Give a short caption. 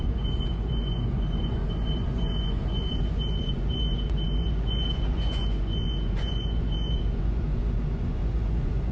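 Sydney Trains Millennium (M-set) electric train standing at a platform, with the steady low hum of its onboard equipment.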